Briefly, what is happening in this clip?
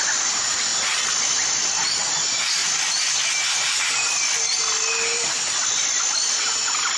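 Natural ambience of insects and birds.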